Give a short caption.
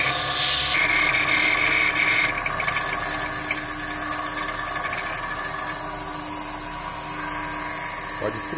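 A wood lathe spinning a pen blank while hand-held 220-grit sandpaper is pressed against it: a steady motor hum under the hiss of the abrasive on the turning wood, the hiss letting up briefly a few times.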